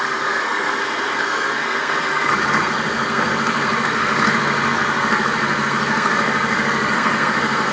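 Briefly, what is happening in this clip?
Benchtop milling machine (Sieg SX3.5 DZP) running.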